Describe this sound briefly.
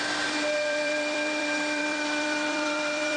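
CNC wood lathe running as it turns a wooden stair leg: a steady machine whine with a hiss of the cutter taking off shavings.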